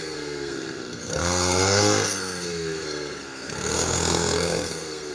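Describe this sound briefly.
Petrol brush cutter with a wheat-harvesting blade.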